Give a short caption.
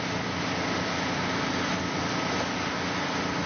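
Cruise boat's engines running with a steady low drone, along with the rush of water and wind on the microphone.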